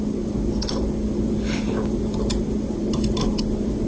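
A few faint, sharp clicks of a small steel screwdriver against a gold-filled pocket watch case and the bench, the sharpest about two and a half seconds in, over a low steady hum.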